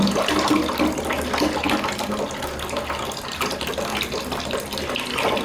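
Tap water running steadily into a glass bowl in a sink, with irregular small splashes and knocks as a cat paws and drinks at the water.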